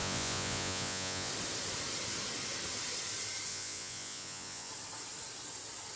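CNC plasma cutter's torch cutting through steel plate: a steady hiss that eases off slightly about three and a half seconds in.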